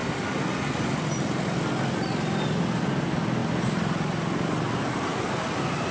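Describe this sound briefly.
Steady road traffic: trucks and other vehicles driving past, a continuous mix of engine hum and tyre noise.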